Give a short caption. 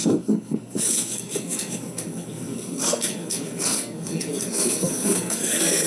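Dogs barking in irregular bursts over a steady hiss. This is a recorded barking sound played over the house speakers, the alarm that sounds when a housemate sleeps in the daytime.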